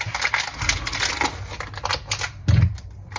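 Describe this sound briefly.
Plastic candy-bar wrapper crinkling and crackling as it is torn and peeled open, a dense run of small crackles.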